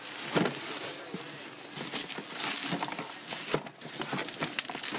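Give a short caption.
Plastic bubble wrap rustling and crinkling in irregular bursts as it is handled and pulled off a box.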